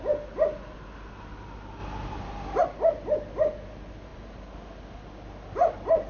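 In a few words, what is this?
dog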